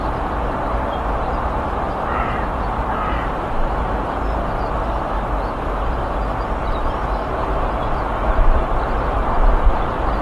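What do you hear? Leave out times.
Outdoor evening ambience.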